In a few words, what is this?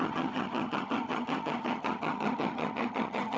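steam locomotive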